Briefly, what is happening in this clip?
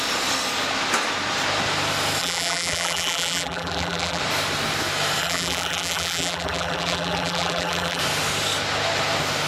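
Metal padlock parts held against a spinning belt-driven grinding wheel: a steady rasping grind over an electric motor hum.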